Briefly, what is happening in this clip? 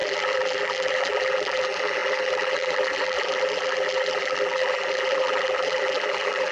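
UNIKARA ionic hair dryer with a diffuser attachment fitted, running steadily: an even rush of blown air over a constant mid-pitched motor whine.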